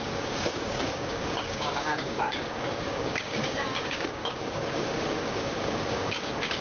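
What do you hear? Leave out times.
Pad thai noodles sizzling in a large steel wok while a metal spatula scrapes and knocks against the pan, tossing them in frequent strokes.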